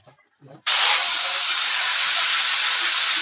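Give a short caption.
Handheld power tool spinning a 22 mm diamond core bit as it wet-drills into granite.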